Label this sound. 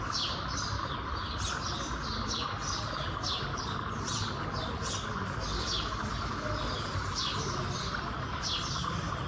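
bird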